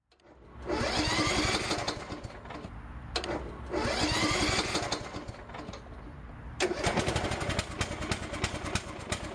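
Riding lawn mower engine cranked twice by its electric starter, the starter whine rising as it spins up, then catching about six and a half seconds in and running with a fast, even firing beat. It is being started off a portable jump starter in place of its dead lead-acid battery.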